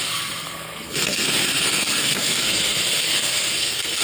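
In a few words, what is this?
gunfire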